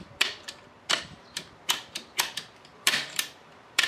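About a dozen sharp, irregular metal clicks and clacks from the exposed gearshift mechanism of an Apollo RFZ 125cc pit bike, as the shifter is worked by hand. The shift drum's star wheel is binding and will not index into first gear, a sign of damage inside the transmission.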